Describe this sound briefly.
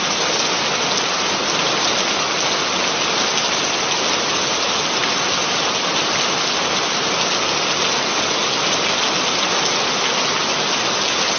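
Steady, even hiss like falling rain, unchanging throughout.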